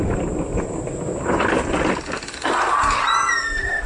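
An upright vacuum cleaner, switched off, wheeled over pavement, with rustling and knocking handling noise, and a brief high squeak near the end.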